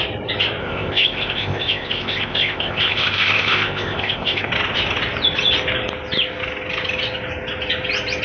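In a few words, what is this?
finch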